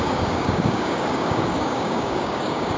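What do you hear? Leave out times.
Surf washing steadily onto a beach, with wind buffeting the microphone.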